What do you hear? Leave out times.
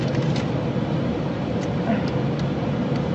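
Steady hum of a parked car idling, heard from inside the cabin, with a faint steady tone running through it and a few light paper rustles from a receipt being handled.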